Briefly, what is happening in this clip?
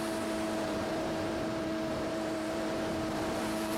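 Onboard audio of a Mako flying wing in flight: the electric motor and propeller whine steadily under loud wind rush.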